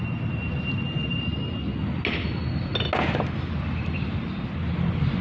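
Two sharp clacks a little under a second apart, the second louder, from flat stone pieces knocking as they are handled and set into wet cement mortar, with a smaller click near the end. A steady low rumble runs underneath.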